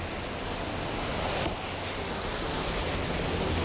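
A steady rushing noise under the scrape of a cutter knife slicing packing tape on a cardboard box, with one sharp click about one and a half seconds in.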